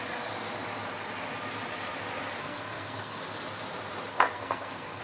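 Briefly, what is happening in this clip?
Sliced pork sizzling steadily in a hot wok with dried chili and ginger.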